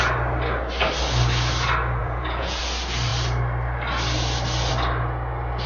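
Handheld paint spray gun hissing as enamel is sprayed onto wall trim, in several short passes with brief breaks as the trigger is released. A steady low hum runs underneath.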